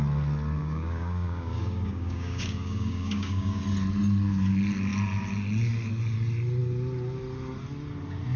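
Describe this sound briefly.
Autocross race cars on a dirt track, several passing one after another, their engines revving hard with the pitch climbing again and again as they accelerate.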